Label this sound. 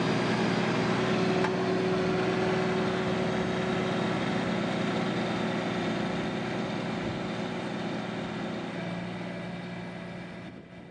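tractor engine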